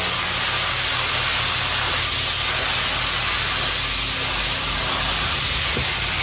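Pressure-washer wand spraying a high-pressure water jet onto an area rug on a wet floor: a steady hiss over a faint low hum, with one brief click about six seconds in.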